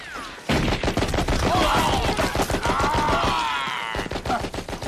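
Film battle soundtrack: dense, rapid machine-gun and rifle fire, with men shouting and yelling over it. The firing is heaviest from about a second in until near the end.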